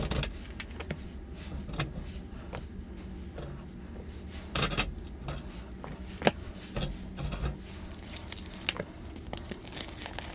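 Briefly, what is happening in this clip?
Dyed gym chalk crushed and rubbed between hands: soft powdery crunching and crackling, with louder sharp crunches scattered through.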